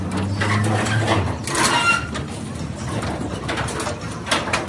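Scattered light clicks and knocks, with a low hum over the first second and a half and a short high chirp about two seconds in.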